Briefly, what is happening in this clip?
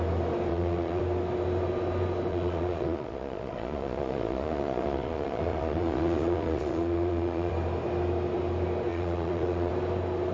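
Plaxton President double-decker bus heard from inside while under way: the engine and cooling fan run with a steady drone.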